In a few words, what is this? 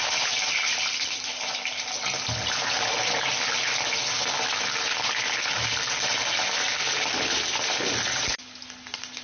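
frying oil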